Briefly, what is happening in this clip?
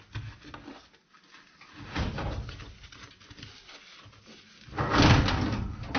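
Sheet-metal clunks, knocks and scraping as a gas furnace's heat exchanger is worked loose and slid out of its steel cabinet along its rails.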